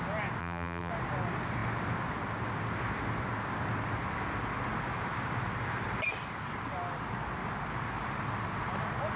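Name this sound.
baseball bat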